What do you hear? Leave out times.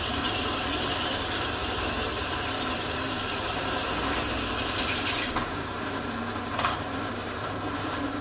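Bench drill press running with a steady motor hum while the bit cuts through a metal part.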